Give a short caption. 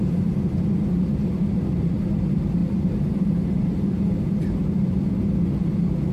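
Jet airliner taxiing with its engines at low power, heard inside the cabin: a steady low rumble with a hiss above it, unchanging throughout.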